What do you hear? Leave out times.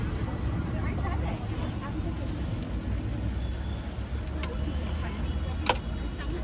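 Street noise: a steady low traffic rumble with voices in the background, and a few sharp clinks of metal tongs on a metal pan and plate as fried noodles are served.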